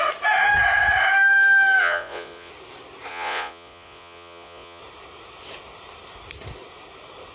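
A rooster crowing once, one long call held for about two seconds that drops off at the end. A single sharp click follows later.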